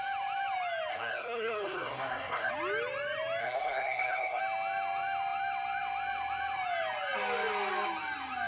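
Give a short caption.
Fire engine sirens sounding on the move.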